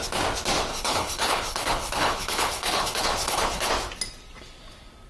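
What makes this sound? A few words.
hammer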